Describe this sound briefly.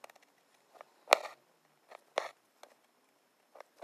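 Embroidery needle poking through fabric stretched taut in an embroidery hoop during hand stitching.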